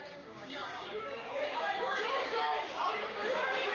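Indistinct chatter of many overlapping voices from a group of people, growing a little louder over the first couple of seconds.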